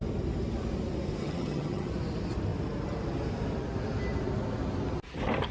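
Steady outdoor street noise with a low traffic rumble, cutting off abruptly near the end.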